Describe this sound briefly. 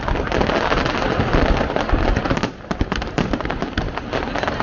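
A fireworks display going off in a rapid, irregular string of bangs and crackles, with crowd voices underneath.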